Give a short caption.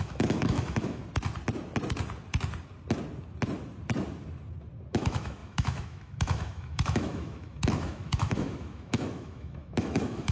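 Fireworks.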